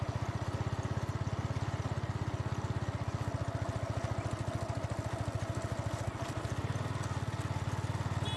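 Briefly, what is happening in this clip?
Motorcycle engine running steadily under way, with a dense, even train of firing pulses.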